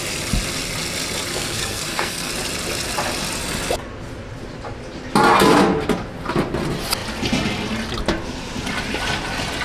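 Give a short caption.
Tap water gushing over pork offal in a stainless steel sink as it is washed, with splashing and the odd clatter of handling.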